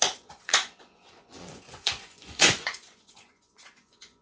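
Toy packaging being handled as a piece is pulled out of it: four sharp crinkling rips in the first three seconds, then faint handling noises.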